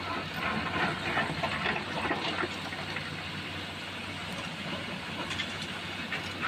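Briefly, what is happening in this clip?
Heavy diesel tipper truck engine running steadily.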